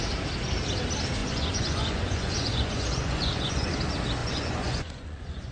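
Many small birds chirping over a steady low outdoor rumble. About four and a half seconds in, the sound changes abruptly to a quieter background with only a few chirps.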